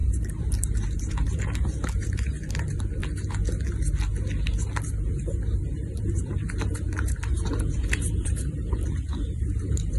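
A small puppy chewing and licking a treat held in a person's fingers: faint, scattered wet clicks and small crunches over a low steady room hum.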